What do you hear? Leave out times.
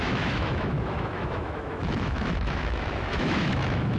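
Artillery barrage: shell bursts and gunfire follow one another densely, with a deep rumble underneath.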